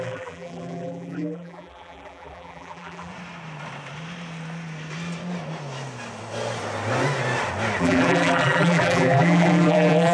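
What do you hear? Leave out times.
Rally car engines on a gravel stage.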